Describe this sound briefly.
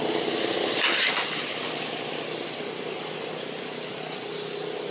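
Outdoor tree-canopy ambience.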